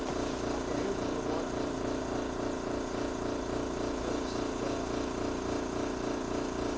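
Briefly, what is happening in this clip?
A steady mechanical drone from a running motor, with a fast, even pulsing that does not change.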